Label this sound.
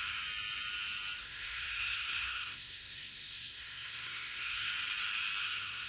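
frog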